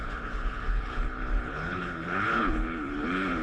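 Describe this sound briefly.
Motocross bike engine heard from the bike itself, revving up and dropping back again and again as the rider accelerates out of corners, shifts and closes the throttle.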